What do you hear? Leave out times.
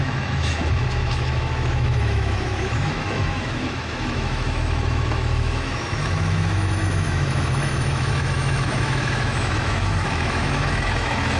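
Diesel engine of heavy hay-loading machinery running and working.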